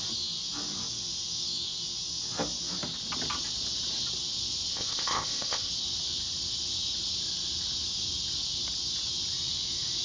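Steady, high-pitched chorus of insects, with a few short knocks and clicks from handling the sprayer gear on the mower, the loudest about five seconds in.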